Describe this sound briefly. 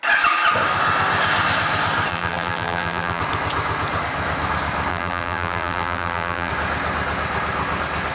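2003 Suzuki Intruder Volusia's 805 cc V-twin engine.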